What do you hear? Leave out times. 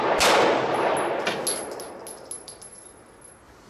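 SCCY CPX-2 9mm pistol fired.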